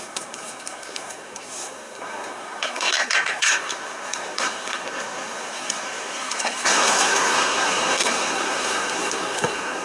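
Handling noises: a quick run of sharp clicks and rattles about three seconds in. Then a steady rustling crunch with scattered clicks as a power cord is handled and plugged into a portable power station on gravel.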